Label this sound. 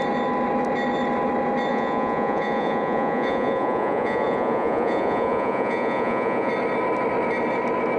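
model train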